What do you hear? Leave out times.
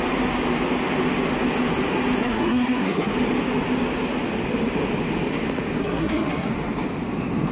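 Madrid Metro 2000A-series electric train pulling out of an underground station.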